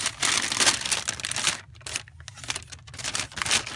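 Tissue paper inside a shoebox rustling and crinkling as it is folded back by hand. The rustling is dense and loud for the first couple of seconds, then comes in quieter, scattered crinkles, with one more loud rustle near the end.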